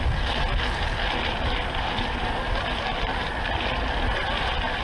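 Mountain unicycle tyre rolling downhill over a wet gravel path: a steady crunching hiss with scattered small clicks from the stones, over a low rumble of wind on the camera microphone.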